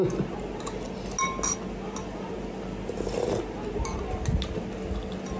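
Metal spoon and fork clinking against a glass bowl of noodle soup, with two sharp, ringing clinks about one and a half seconds in and softer knocks and scrapes after.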